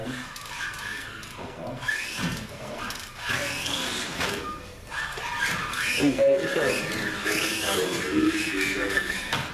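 Voices talking, with the high whine of Kyosho Mini-Z RC cars' small electric motors rising and falling again and again as the cars speed up and slow down.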